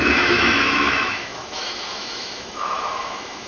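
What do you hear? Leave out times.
A man's heavy, breathy snorting and breathing: four bursts.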